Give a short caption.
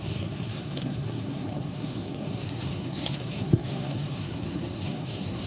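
Dry straw rustling and crackling as it is bunched and pressed into a nest shape, over a steady low hum. A few sharp clicks stand out above the rest.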